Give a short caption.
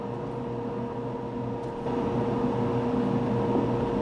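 Steady hum of an electric motor running in a workshop, with a few sharp knocks of wood being handled as a plywood drawer bottom is fitted into a dovetailed drawer box.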